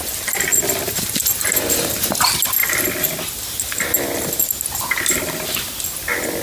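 Two dogs play-fighting, with faint growls coming about once a second and scattered light clicks.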